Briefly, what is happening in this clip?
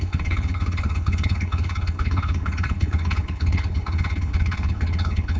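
Ford Model A four-cylinder flathead engine idling, an even, rapid low pulse from the exhaust.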